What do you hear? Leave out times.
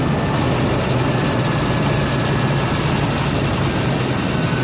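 Polaris snowmobile engine running as the sled travels across the ice.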